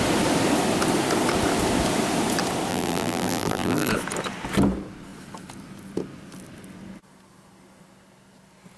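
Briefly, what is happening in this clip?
Strong storm wind, a loud, steady rushing noise with the wind buffeting the microphone.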